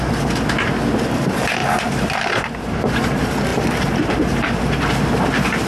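Steady low hum inside a stationary Shinkansen carriage, with scattered clicks and a rustle from about one and a half seconds in.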